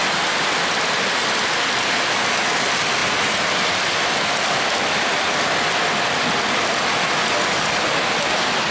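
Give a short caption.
O-gauge model trains running on three-rail track.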